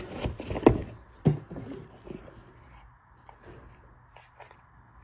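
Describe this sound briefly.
Hands unpacking a cordless tool battery from its cardboard box.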